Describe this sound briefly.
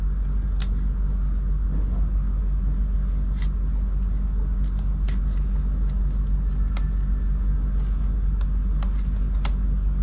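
Steady low hum with many small, faint clicks and taps scattered through it, the kind made by small tools and parts during a laptop teardown.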